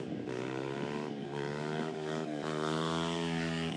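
Dirt bike engine revving hard as it passes, its pitch rising and falling with two brief breaks, loudest near the end.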